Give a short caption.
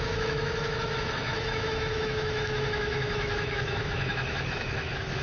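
Scale Bell 222 model helicopter winding down on the ground, rotor slowing.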